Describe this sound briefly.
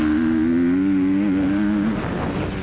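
Motocross bike engine heard from on board, revving up hard and backing off again and again, its pitch rising and falling with the throttle through the turns and straights.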